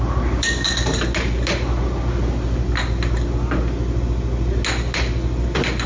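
Air hockey being played: plastic mallets striking the puck and the puck clacking off the table's rails, sharp irregular clacks in quick bunches over a steady low hum.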